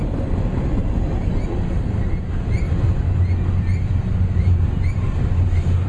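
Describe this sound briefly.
BNSF double-stack intermodal train passing close by.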